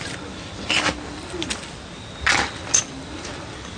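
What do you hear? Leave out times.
Climbing gear being handled at a tree anchor.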